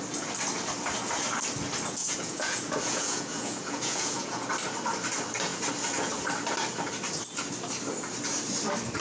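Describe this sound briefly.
Boxer dogs nosing and pushing a plastic treat-puzzle toy across a tile floor: scattered light clicks and scrapes of plastic, with dog sounds mixed in.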